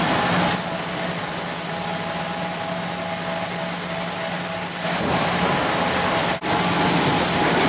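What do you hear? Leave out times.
Sawmill machinery running: a continuous loud mechanical din with a steady low hum and high saw-like noise.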